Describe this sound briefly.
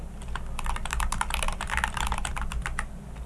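Rapid typing on a computer keyboard, close to the microphone, in several quick flurries of key clicks with short pauses between them, over a steady low hum.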